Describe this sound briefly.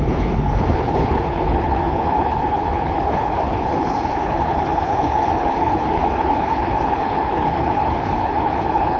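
Inside a moving SMRT C151C metro car in the tunnel: the steady running noise of the train, wheels rolling on the rails.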